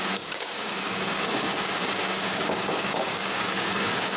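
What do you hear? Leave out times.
Metal hand tools clicking and tapping as a wrench turns a bolt-type puller on a water pump pulley.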